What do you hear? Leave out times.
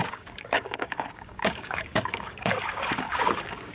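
Ice being broken to get at water.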